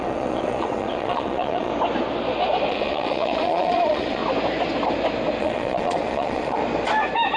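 Backyard chickens clucking in short scattered calls over a steady background hiss, with one louder, drawn-out call near the end.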